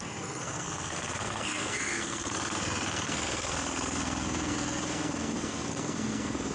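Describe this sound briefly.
Crows cawing in short, scattered calls, about eight in all, over a steady hum of street traffic.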